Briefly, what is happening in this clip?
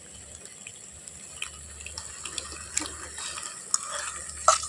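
A metal spoon stirring steaming macaroni in a non-stick kadai (wok), scraping and clicking against the pan amid the wet squelch of the pasta.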